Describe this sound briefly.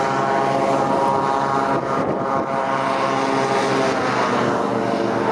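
Christy 7186 FC hovercraft under way: a steady drone of its engines and caged air propeller over a rush of air.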